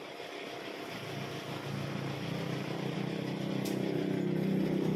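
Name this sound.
vehicle engine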